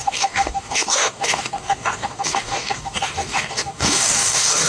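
Scattered scuffs and light rustles, then about four seconds in a stretch of steady rustling as a person pushes in among tall rice plants. Under it a faint high note pulses about six times a second.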